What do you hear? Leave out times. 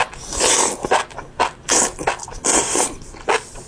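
Close-miked mouth sounds of eating spicy enoki mushrooms in chili oil: wet smacking and chewing clicks throughout, with several longer slurps as strands are drawn in.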